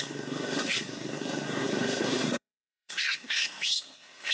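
Shrill squeals of a baby macaque: two short ones over a steady engine hum, then, after an abrupt cut about two and a half seconds in, a quick run of about five squeals.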